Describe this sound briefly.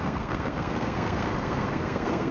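Suzuki SV650S's 645 cc V-twin engine rising and falling in pitch as the throttle opens and closes through corners and gear changes.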